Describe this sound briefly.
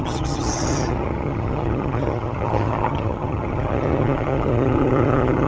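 Motorcycle engine running at low speed over a rough, potholed mountain road.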